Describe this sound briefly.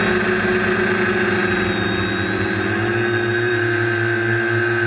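Quadcopter's electric motors and propellers buzzing steadily, heard from the camera mounted on the craft, with several held tones.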